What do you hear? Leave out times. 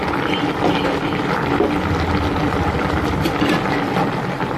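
A stainless steel pot of vegetables and broth bubbling steadily on the stove, with a few sharp knocks and scrapes as a wooden spatula stirs it.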